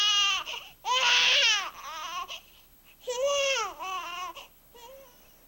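Infant crying in a series of high, wavering wails, the later cries shorter and fainter until they die away near the end.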